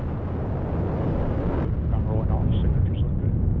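Steady low rumble of the Atlas V rocket's engines and solid rocket boosters during ascent. Faint launch-commentary voices come in over it in the second half, after a click about two seconds in.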